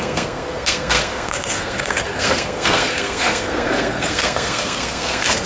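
A young brown bear moving about on a snow-dusted concrete floor: scattered light clicks and scrapes of its claws and paws, busiest between about a half and two and a half seconds in.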